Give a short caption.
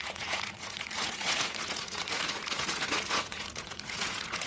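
Clear plastic wrapping around a set of chair caster wheels crinkling continuously as the wheels are handled.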